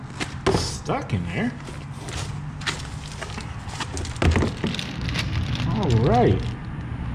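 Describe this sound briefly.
Cardboard shipping box being torn open and handled.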